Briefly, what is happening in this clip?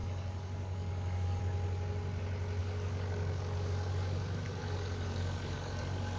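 Farm tractor's diesel engine running steadily under load as it works a front-mounted blade through loose earth.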